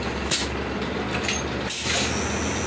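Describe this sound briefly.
Small plastic bottle-moulding machine running.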